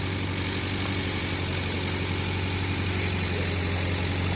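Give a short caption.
Engine of a small yellow compact loader running steadily at idle with a low, even hum while it holds a heavy signal box.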